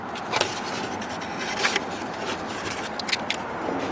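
Plastic clicks and scraping from handling a car's lower dashboard trim panel and unplugging the wiring connector from its light switch: about five sharp clicks spread over a few seconds, over a steady noise.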